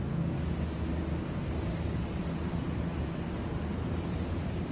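Steady roar of city traffic on a busy road, with a low engine hum underneath.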